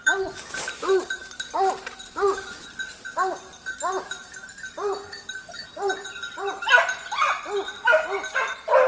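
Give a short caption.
Porcelaine hounds baying as they work a wild boar.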